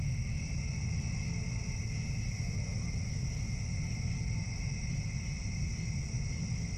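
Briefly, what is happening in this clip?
Steady chorus of night-calling insects, a continuous high trill at two pitches over a low steady rumble.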